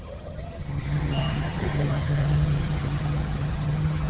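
Steady low hum of a motor vehicle's engine running, coming up about a second in.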